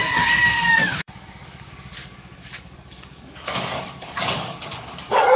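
A loud, held high squeal lasting about a second and a half, followed after a break by a dog barking several times, the last bark the loudest, near the end.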